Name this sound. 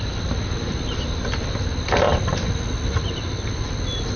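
forest ambience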